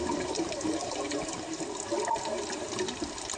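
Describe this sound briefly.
Aquarium water bubbling steadily.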